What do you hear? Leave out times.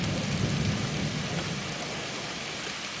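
Thunder over steady rain.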